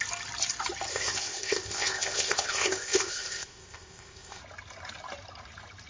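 Water pouring from a plastic bottle into a metal samovar, splashing into the water chamber around the central chimney. About three and a half seconds in it drops to a quieter, thinner trickle.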